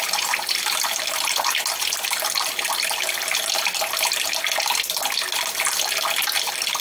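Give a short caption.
Kitchen tap running a thin stream into a brim-full glass mug in a stainless steel sink: a steady splashing of water pouring in and overflowing into the sink, picked up by a camera's built-in microphone.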